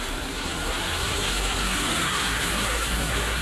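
Isuzu refrigerated box truck driving past close by on a wet road: a low engine rumble with tyre hiss, swelling to its loudest about one and a half to two and a half seconds in.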